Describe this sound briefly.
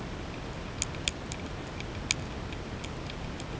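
Scattered sharp underwater snaps of snapping shrimp: half a dozen loud ones, irregularly spaced, among fainter ticks over a faint hiss.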